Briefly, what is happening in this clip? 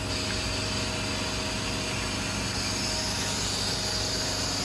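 Hurco VMX50 vertical machining center's spindle spinning a face mill at high speed with no cut, a steady mechanical whine with a hissing rush of air.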